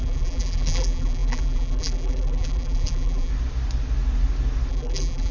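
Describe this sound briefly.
Jewellery pliers opening and closing a metal jump ring, with small scattered clicks and clinks of the tool, the ring and the beaded chain being handled.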